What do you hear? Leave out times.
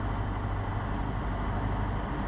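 Cessna 150's four-cylinder engine and propeller droning steadily in the cabin at reduced power on final approach, a constant low hum under a wash of wind and engine noise.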